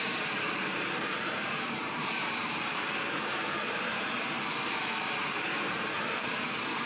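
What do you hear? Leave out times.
Hose-fed gas blowtorch flame hissing steadily and loudly as it heats a pipe end to soften it for widening.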